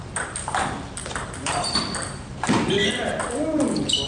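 A NEXY table tennis ball clicking off paddles and the table in a quick run of sharp ticks, several a second, through the first half.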